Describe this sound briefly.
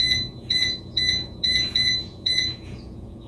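Instant air fryer's control panel beeping.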